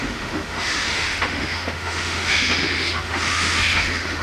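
A Beyer-Garratt steam locomotive working a train, its exhaust chuffing in slow, regular hissing beats about once a second, over a steady low rumble.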